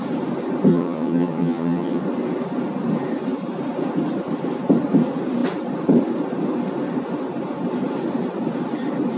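Marker writing on a whiteboard: faint, irregular squeaky strokes as letters are written out, with a few sharper taps of the marker tip against the board.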